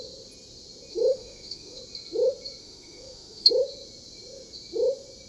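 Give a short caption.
Tropical night animal chorus: a steady high buzzing chorus.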